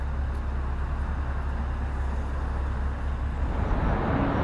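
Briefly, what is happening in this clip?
Steady outdoor background noise.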